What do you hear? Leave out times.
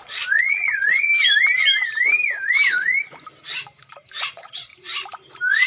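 Birds singing.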